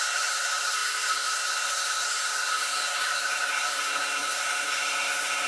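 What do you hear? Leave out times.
Air-fed spray gun hissing steadily as it sprays finish onto a wooden door, over a steady pitched machine hum.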